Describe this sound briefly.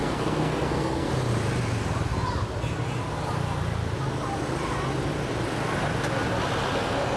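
Steady noise of a street-food stall: gas burners running under the bánh xèo woks, with street traffic and indistinct voices behind.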